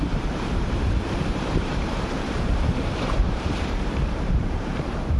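Sea surf breaking and washing around the shallows, with wind buffeting the microphone in a heavy low rumble.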